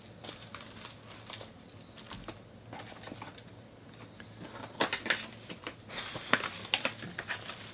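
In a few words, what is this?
foil wrapper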